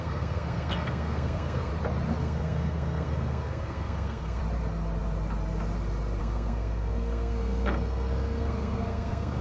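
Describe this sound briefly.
Heavy diesel engines of a Hitachi crawler excavator and a bulldozer running steadily while the excavator works its bucket in mud, the low rumble swelling briefly a few times. A few sharp metal clanks stand out.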